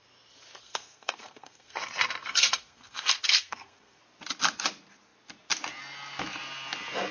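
Plastic clicks and clatter of a VHS cassette being pulled from its cardboard sleeve and handled at a VCR's cassette slot, followed about five and a half seconds in by a steady mechanical whirring hum.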